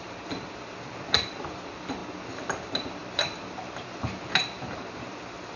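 Metal parts of a mini lathe's tailstock clinking and tapping as it is handled on the lathe bed: about ten light, irregular clinks, each with a short metallic ring.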